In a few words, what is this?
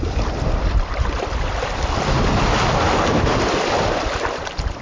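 ocean waves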